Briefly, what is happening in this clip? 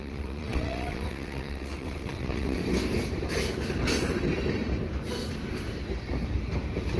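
Freight train cars rolling past close by: a steady rumble with wheels clacking over the rail joints.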